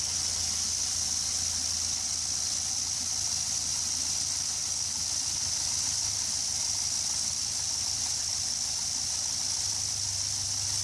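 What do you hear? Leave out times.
Seat 600 engine, a small rear-mounted four-cylinder, running steadily at idle with the engine compartment open.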